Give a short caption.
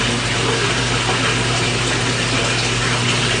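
Steady rush of running water in a fish pond, over a steady low hum.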